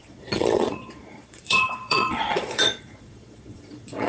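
Metal spoons and chopsticks clinking against ceramic bowls during a meal, three clear ringing clinks about two seconds in, between softer eating sounds.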